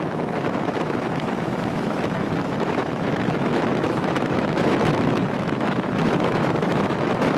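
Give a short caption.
Steady road and wind noise from a vehicle travelling along a highway, with wind rushing on the microphone.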